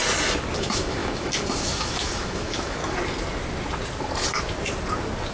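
Metal spoons tapping and scraping on steel plates during a meal of rice and curry, a handful of light, scattered clicks. A brief hiss at the very start.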